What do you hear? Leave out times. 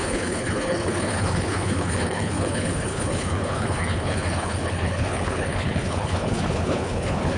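HŽ 2063 series diesel locomotive running under load as it hauls past, a steady low engine drone.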